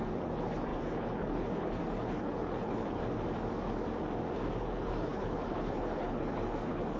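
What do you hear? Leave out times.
A vehicle being driven: steady engine and road noise with no break or change.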